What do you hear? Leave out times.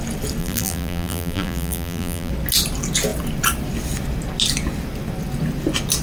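Close-up chewing of rice and omelette eaten by hand, with many short wet mouth clicks and smacks scattered throughout over a steady low hum.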